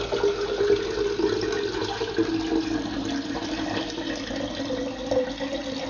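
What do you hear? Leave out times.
Cold water running from a kitchen tap through the mesh sieve lid into a glass sprouting jar standing in a stainless steel sink.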